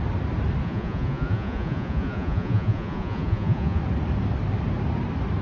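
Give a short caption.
A steady hum.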